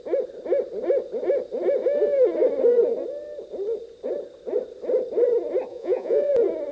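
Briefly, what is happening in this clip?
Owls hooting: many short hoots following one another quickly and overlapping.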